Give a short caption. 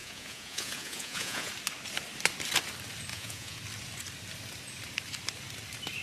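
Dry fallen leaves and twigs rustling and crackling as someone steps and picks through leaf litter by hand, in scattered bursts.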